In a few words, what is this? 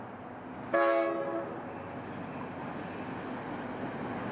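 passenger train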